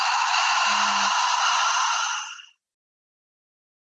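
A long audible breath out through the mouth, a sigh-like exhale lasting about two and a half seconds, with a brief low voiced hum in the middle.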